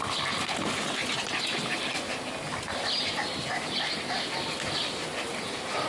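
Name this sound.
dog claws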